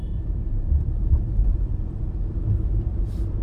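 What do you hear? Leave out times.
Taxi ride heard from inside the cabin: a steady low road-and-engine rumble with scattered small rattles and clicks, and a faint steady high whine over it.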